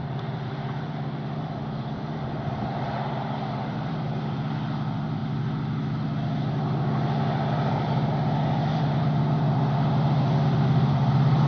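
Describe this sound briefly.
Twin WDG4D diesel locomotives, each with an EMD 710 two-stroke V16 engine, hauling a loaded coal freight train.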